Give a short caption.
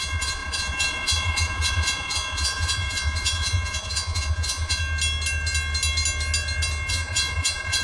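Grade-crossing warning bell ringing steadily with rapid dings as the train approaches.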